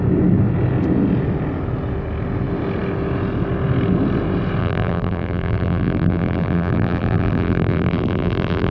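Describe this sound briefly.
MD 500-series police helicopter flying low overhead: steady rotor beat and turbine drone. Its tones slide up and down in pitch, with a sweeping, phasing quality as it moves across the sky.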